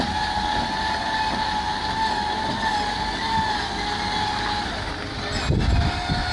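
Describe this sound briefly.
Flatbed tow truck's winch whining steadily as it drags a car toward the loading ramp.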